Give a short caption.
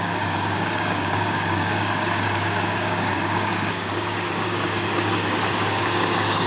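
Heavy diesel machinery running: a Shantui crawler bulldozer's engine holds a steady low drone while it pushes soil.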